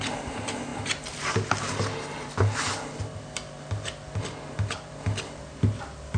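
Knife scoring the membrane on the back of raw beef flat ribs crosswise: a quick run of faint cuts and taps against a plastic cutting board, about two or three a second.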